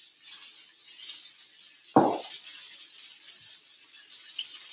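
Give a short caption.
Kitchenware knocking and clattering: one knock.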